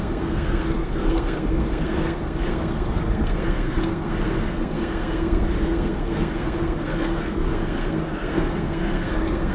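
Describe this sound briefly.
Bicycle rolling along: a steady low rumble and hum from the ride.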